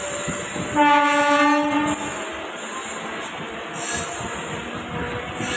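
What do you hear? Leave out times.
Passenger train running on the rails, heard from its open doorway: a steady rumble and clatter of wheels on track.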